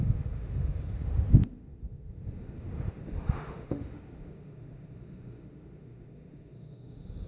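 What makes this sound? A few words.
wind noise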